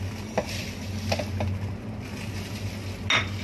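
Small kitchen handling sounds over a faint low hum: a few faint taps as sugar is added from a bowl to a plastic blender jug, then one sharp clack about three seconds in as a dish or the lid is handled on the counter.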